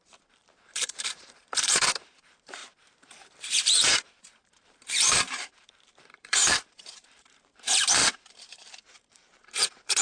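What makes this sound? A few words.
impact driver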